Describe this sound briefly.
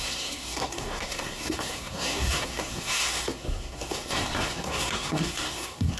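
Scattered light clicks, taps and rubbing from hands working the plastic body shell of an RC car and lifting it off its chassis.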